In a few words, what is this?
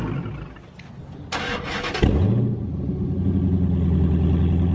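car exhaust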